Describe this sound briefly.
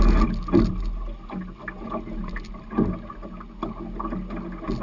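A canoe being hauled by hand through a shallow, stony river: water runs and splashes along the hull throughout.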